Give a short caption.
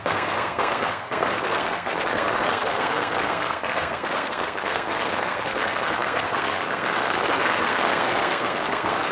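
A long string of firecrackers going off, a dense, rapid, unbroken crackle of small bangs with a few brief dips.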